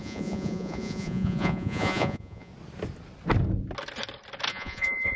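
Footsteps and rustling going down concrete stairs, then a thud and small clicks as a key goes into a car's ignition lock, and one short steady high beep about four and a half seconds in.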